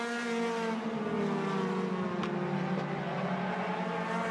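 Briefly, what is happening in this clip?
A field of four-cylinder Lightning 4 compact race cars running laps on a short oval. The engines rise in pitch and fall again and again as the cars accelerate down the straights and lift for the turns.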